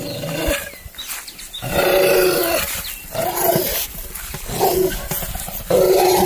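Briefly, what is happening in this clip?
American bulldog growling in repeated bursts while gnawing and tugging at a rubber tyre.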